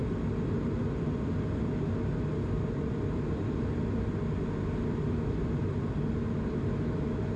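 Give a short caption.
Cabin noise inside an Airbus A220 during the climb after take-off: the steady, even roar of its Pratt & Whitney PW1500G geared turbofan engines and rushing airflow, with a faint steady hum running through it.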